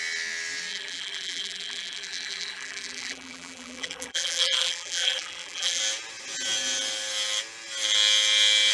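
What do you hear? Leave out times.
An electric power tool running under load, with a wavering pitch as it bites into the work.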